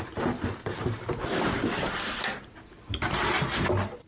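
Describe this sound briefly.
Plastic wrapping crinkling and cardboard packaging rustling as a small appliance is unboxed.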